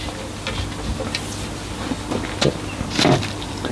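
Wooden bows being handled in a rack: a few faint clicks, then one sharper knock about three seconds in.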